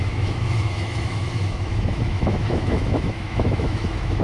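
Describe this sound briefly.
SGP-Lohner E1 tram running along street track, heard from inside the car: a steady low rumble with irregular knocks and rattles from the wheels and body, and a faint steady high whine.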